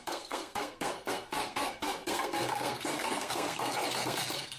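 Plastic building blocks rattling inside a clear plastic storage container as it is shaken, a quick run of clatters about four or five a second that stops shortly before the end.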